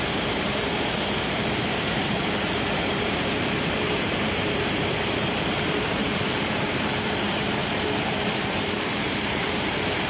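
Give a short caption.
Can-plant machinery and can conveyors running: a loud, steady industrial din with a constant hum.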